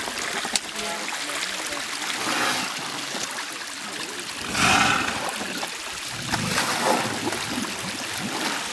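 Shallow river water running and splashing around Asian elephants as they lie and roll while bathing, with louder splashes about three, five and seven seconds in.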